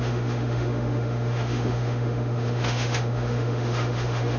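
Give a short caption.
Gloved hands rubbing and smoothing a freshly wrapped fiberglass leg cast: faint brushing strokes.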